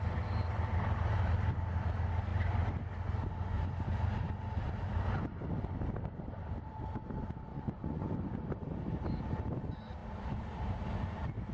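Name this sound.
freight train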